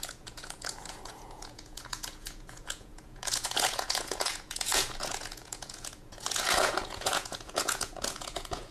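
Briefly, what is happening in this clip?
Foil trading-card pack wrapper crinkling and tearing as it is ripped open by hand.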